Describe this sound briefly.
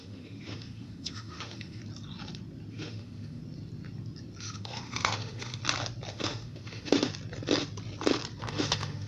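Close-up crunching of frosty refrozen ice chunks being bitten and chewed.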